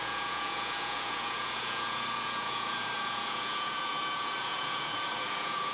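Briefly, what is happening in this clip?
Electric floor sanders running steadily on hardwood flooring.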